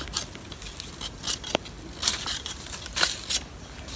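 Knife shaving a thin rattan strip, thinning it into the reed of a Khmer kite's hummer bow: a string of short, irregular scraping and crackling strokes as fibres peel off.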